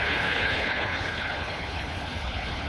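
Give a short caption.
An ЭП20 electric locomotive hauling a passenger train passes at speed.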